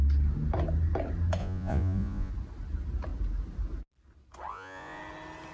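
A dull thump and a few light clicks as whipped cream is added to cream cheese in a glass bowl. About three and a half seconds in, an electric hand mixer starts, spinning up and then running at a steady pitch as its beaters whip the cream cheese frosting.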